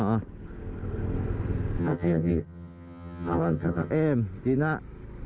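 Motorcycle engine and road-and-wind noise heard from the rider's seat, a steady low rumble that grows louder over about a second and a half as the bike gathers speed.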